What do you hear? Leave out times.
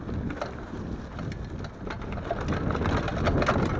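Mountain bike riding down a dirt singletrack.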